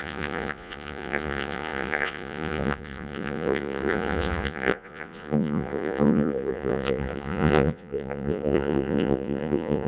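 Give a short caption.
Muffled underwater sound picked up by a submerged camera: water gurgling and sloshing, with many small clicks and a low, wavering drone.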